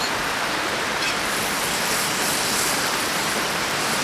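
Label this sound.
outdoor ambience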